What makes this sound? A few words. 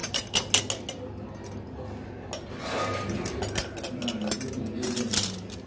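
hands on dough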